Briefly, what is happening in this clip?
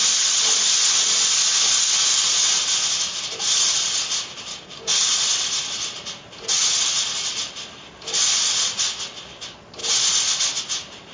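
Smoke being sprayed into the air to fill the shot.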